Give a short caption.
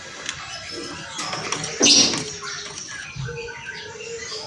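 Black-naped oriole giving harsh squawking calls.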